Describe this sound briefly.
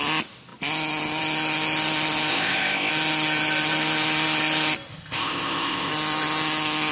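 Pneumatic needle scaler chiselling rust buildup off a brake caliper bracket, a loud steady buzz at one pitch.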